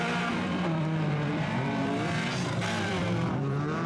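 Several small-displacement stock cars (modified class, up to 1800 cc) racing together. Their engines rev up and down, and the overlapping pitches rise and fall as the cars accelerate and lift off.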